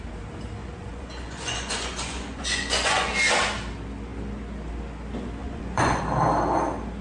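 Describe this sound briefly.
Dishes and utensils clinking and clattering as they are handled.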